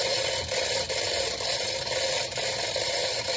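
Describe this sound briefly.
Hand-operated chain hoist being worked steadily, its ratchet pawl clicking rapidly and continuously as it lifts a flax (harakeke) plant's root ball out of the ground on a sling.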